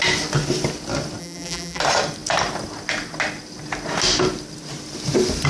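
Hard plastic pieces of a Shopkins toy refrigerator playset clicking and knocking as they are handled and moved into place: about ten scattered light taps, the sharpest a little over four seconds in.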